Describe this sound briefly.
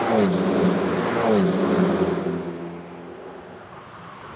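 Race car engines on track at speed.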